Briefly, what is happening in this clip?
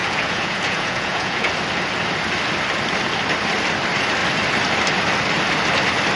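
Steady rain falling, an even hiss with now and then a louder single drop striking close by.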